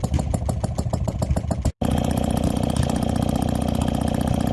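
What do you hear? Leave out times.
Small air-cooled single-cylinder engine with a large flywheel running steadily with rapid, even firing.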